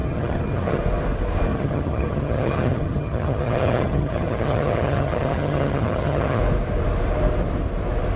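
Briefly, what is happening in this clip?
Wind buffeting the microphone over the steady rumble of a car ferry under way at sea.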